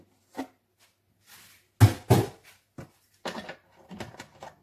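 Knocks and clinks of kitchen things handled on a worktop, a plastic milk bottle and a tablespoon being set down, with two louder knocks about two seconds in and smaller taps after.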